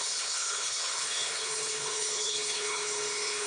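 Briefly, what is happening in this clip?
A four-inch (100 mm) angle grinder with an abrasive cutting disc cutting through 3 mm steel plate. Its steady motor whine runs under a harsh hiss from the disc grinding the steel, and the pitch shifts a little as the cut goes on. Awfully noisy: a racket.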